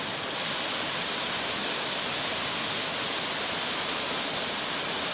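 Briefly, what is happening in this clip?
Shallow mountain stream rushing over a rocky riffle: a steady, unbroken rush of water.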